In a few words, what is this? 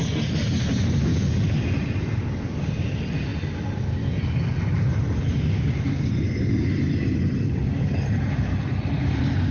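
train horn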